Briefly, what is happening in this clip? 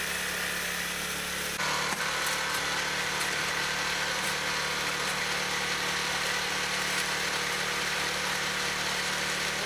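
Emergency vehicle siren rising in pitch, holding.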